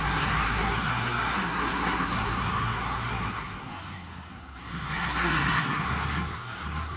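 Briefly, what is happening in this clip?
Kubota M6040SU tractor's diesel engine working under load as it drags a disc harrow through brush, its note swelling and easing several times, with a rough hiss of the discs tearing through the vegetation over it.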